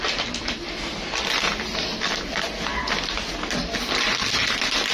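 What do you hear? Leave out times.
Clear plastic bag crinkling and rustling in the hand while hair dye is brushed onto dreadlocks.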